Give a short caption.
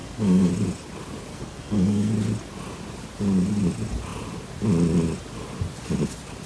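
Grey domestic cat purring loudly and deeply while being stroked.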